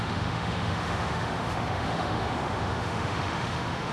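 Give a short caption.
Steady low engine hum under outdoor background noise, with a few faint high chirps.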